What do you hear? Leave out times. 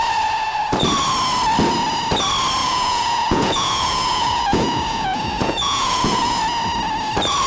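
A firework battery firing whistling shots one after another.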